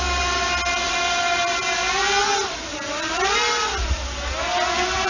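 Hubsan Zino Mini Pro quadcopter flying overhead, its propellers giving a steady whine that drops in pitch and rises back again about two and a half to three and a half seconds in as the drone manoeuvres.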